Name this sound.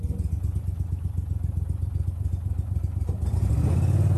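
boat motor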